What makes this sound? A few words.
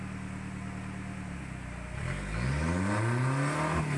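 truck engine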